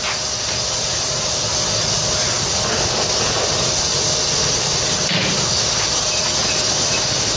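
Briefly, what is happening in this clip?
Nankai 6200 series (50 subseries) electric train standing at a platform with its equipment running steadily.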